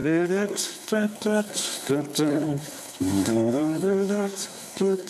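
A man humming a waltz tune in three-quarter time without words: long held notes alternate with short groups of quick repeated notes.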